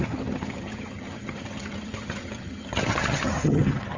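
Downhill mountain bike tyres running over a dirt and rock trail, growing louder from about three seconds in, with wind buffeting the microphone near the end.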